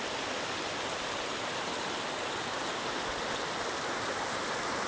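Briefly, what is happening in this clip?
Small mountain stream flowing between snow banks.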